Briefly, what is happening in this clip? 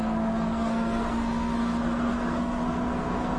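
Peugeot 205 Rallye Group A's four-cylinder engine running hard at high revs on a rally stage.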